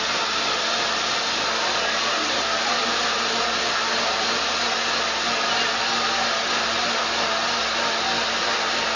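Kitchen blender motor running steadily at one speed, a loud, even whir with a constant hum.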